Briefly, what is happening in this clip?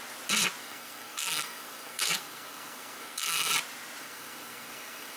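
Camera lens focusing motor whirring in five short bursts, picked up by the camera's own microphone over a faint steady hiss.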